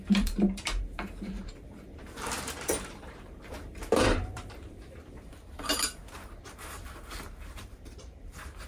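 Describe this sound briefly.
Irregular metallic clinks and knocks of hand tools and loose parts being handled on a stripped-down Mazda 13B rotary engine. About a dozen sharp strikes are spread out at uneven gaps.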